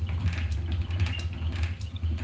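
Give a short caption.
Wooden spinning wheel turning as wool is spun.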